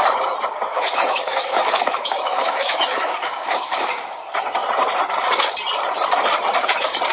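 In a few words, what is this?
chains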